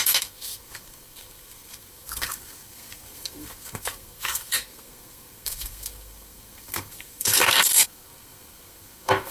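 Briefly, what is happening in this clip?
Hand disassembly of a model car: a thin metal pry tool clicking and scraping against the body and plastic parts, with small parts clinking and clattering as they are handled and set down. The sounds come as separate sharp knocks and short scrapes.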